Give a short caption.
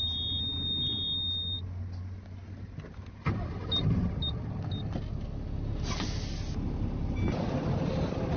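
Heavy truck's diesel engine running, heard from inside the cab.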